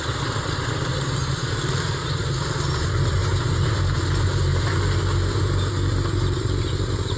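Military jeep's engine running as the vehicle drives off, a steady low rumble that grows louder about two and a half seconds in.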